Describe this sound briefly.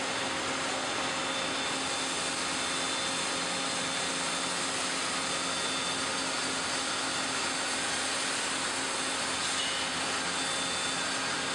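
Hot spring-coiling machine running: a steady, loud machinery noise with a constant hum and a few held tones as the mandrel winds red-hot rod into a large coil spring.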